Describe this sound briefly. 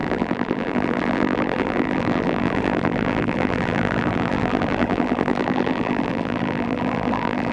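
Double-stack intermodal freight train's well cars rolling past: the steady rumble of steel wheels running on the rails, with a constant humming ring from the wheels and rail.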